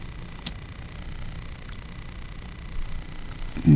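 A steady low background hum, with one sharp click about two-thirds of a second in. A short vocal sound starts just before the end.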